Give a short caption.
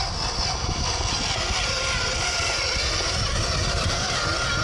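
Electric motor and gearbox of a radio-controlled scale 4x4 crawler truck whining as it drives past on gravel towing a boat trailer, louder as it comes close, over a low wind rumble on the microphone.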